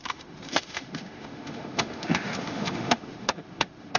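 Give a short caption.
Landed fish flopping on wet rocks: a run of irregular sharp slaps and clicks.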